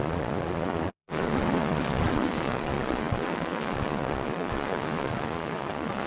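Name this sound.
river rapids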